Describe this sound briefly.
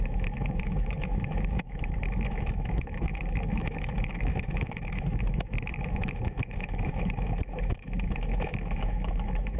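Mountain bike rolling down a rocky trail, heard through a bike-mounted GoPro: a loud steady rumble of tyres on loose stones and wind on the microphone, with frequent rattles and knocks as the bike jolts over rocks.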